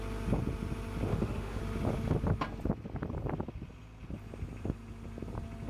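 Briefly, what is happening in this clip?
Mini excavator's diesel engine running, with a steady hydraulic tone that comes in and drops out several times as the 4-in-1 bucket's clamshell jaw is opened and closed. Scattered knocks and clatters run through it.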